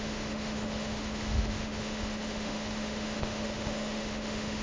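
A faint, steady low electrical hum, with light scratching of a marker writing on a whiteboard and a soft low bump about one and a half seconds in.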